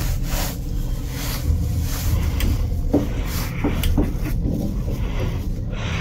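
A traction elevator car travelling down between floors, heard from inside the cab: a steady low rumble of the ride, with a few faint clicks in the middle and near the end.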